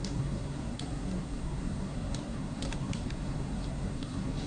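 About ten scattered, irregular clicks of a computer keyboard and mouse being worked, over a steady low hum.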